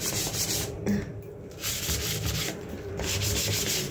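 Sticky lint roller rolled over a T-shirt in about three strokes with short breaks between, picking cat hair off the fabric.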